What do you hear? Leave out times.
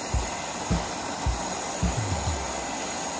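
Benchtop disc sander running with a block of cured epoxy resin pressed against its sanding disc.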